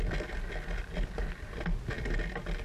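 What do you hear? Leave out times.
Child's bicycle ridden over paving: a steady low rumble with many irregular small clicks and knocks from the bike rattling over the ground.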